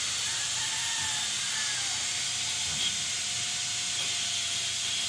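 A small handheld power tool running steadily at a pipe fitting: a continuous hiss with a faint, even whine under it.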